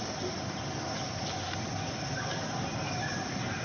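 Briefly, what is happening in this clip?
Steady high-pitched insect drone over a low background rumble.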